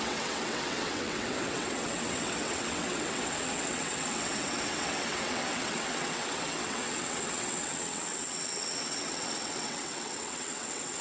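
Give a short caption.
Intermodal freight train's wagons rolling past at close range.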